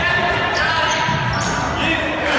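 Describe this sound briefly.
Basketball being dribbled on a hardwood gym floor during a game, with sneakers squeaking and players and spectators shouting, all echoing in a large gymnasium.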